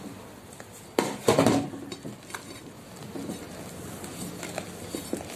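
Spoon and spatula clinking and scraping against a stainless steel cake ring and bowl as whipped cream is spooned onto a sponge layer and spread. A burst of louder knocks comes about a second in, then light scattered taps.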